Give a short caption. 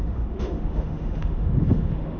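Steady low rumble and wind noise on a cruise ship's open deck at sea, with brief snatches of people's voices a few times.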